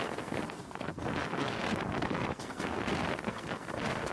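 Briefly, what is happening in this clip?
Wind buffeting a microphone held out of a moving train's carriage window, over the running noise of a train hauled by two steam locomotives.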